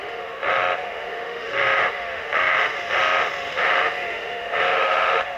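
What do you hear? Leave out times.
Vintage kart's pair of McCulloch 5.3 cu in (87 cc) two-stroke saw engines revved in about nine short blips, the pitch sagging back after each one.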